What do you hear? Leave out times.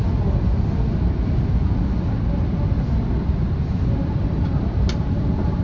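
Cabin noise of an E2 series Shinkansen train rolling slowly into its terminal platform: a steady low rumble from the running gear.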